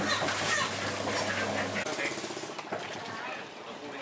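Rubber-finger chicken plucker drum running with a steady motor hum and rattle while water is splashed into it. The motor hum cuts off about halfway through.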